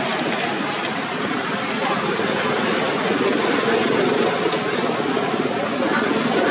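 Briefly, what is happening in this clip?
Steady outdoor background noise with indistinct voices in the distance and a few faint clicks.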